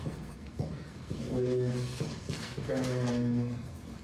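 A man's voice twice holding a drawn-out sound, each about half a second long, over the light scratching of a marker writing on a whiteboard.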